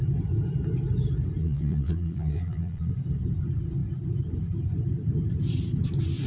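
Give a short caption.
Steady low rumble of a car driving in slow city traffic.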